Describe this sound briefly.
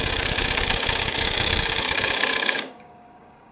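Bowl gouge cutting into a spinning Drake elm bowl blank on a wood lathe: a steady scraping hiss of the cut in four long passes. In the short breaks between passes only the lathe motor's steady whine is left.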